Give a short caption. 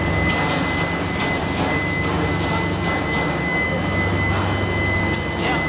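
Steel-melting furnace running: a steady noise with a constant high-pitched whine and a low hum underneath.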